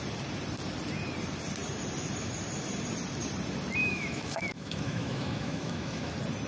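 Forest background: a steady high insect trill that stops about halfway, a few short bird chirps, and one sharp clack a little past the middle.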